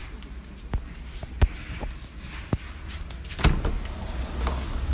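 Footsteps and handling knocks, a sharp click or knock about once a second, over a low rumble that grows louder near the end.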